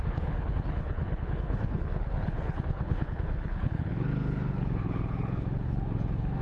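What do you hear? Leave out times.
Kymco Venox 250 V-twin motorcycle engine running under way, with wind rushing past the helmet-mounted microphone.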